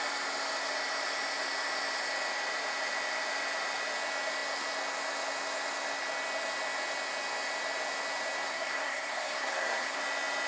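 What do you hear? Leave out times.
Handheld electric blow dryer running steadily with a hum and a high whine, drying freshly painted watercolour-marker artwork on paper.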